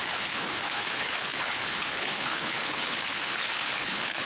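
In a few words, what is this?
rain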